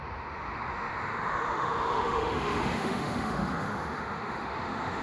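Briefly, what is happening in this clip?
Road traffic: several cars driving past close by, one after another, their tyre and engine noise swelling and fading with each pass.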